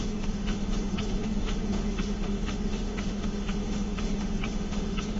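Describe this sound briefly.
Fire apparatus engine running steadily: a low hum with a fast, even ticking over it.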